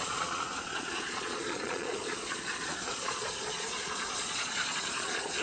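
Sharp stream of water from a garden hose spraying into dry cement mix in a metal wheelbarrow: a steady rushing splash as the stream is moved back and forth, louder just before the end.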